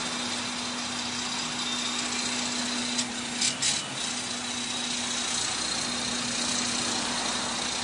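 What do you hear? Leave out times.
Mobile crane's engine running steadily with an even hum while it holds a suspended powerboat.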